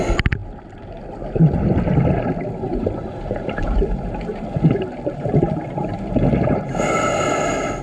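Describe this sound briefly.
Scuba diver breathing through a regulator underwater.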